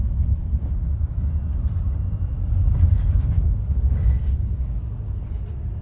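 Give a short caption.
Diesel route bus heard from inside the cabin.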